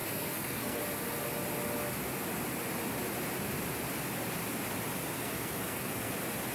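A waterfall's water rushes steadily, a dense, unbroken noise close by.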